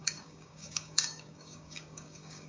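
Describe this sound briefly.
Plastic spoon stirring a thick ketchup and paprika mixture in a ceramic bowl, scraping and clicking against the bowl's sides.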